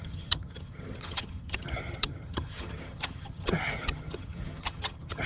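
Ratchet strap's ratchet clicking in a run of sharp, irregular clicks as its handle is worked back and forth, tightening a strap hooked to a quad stuck in mud.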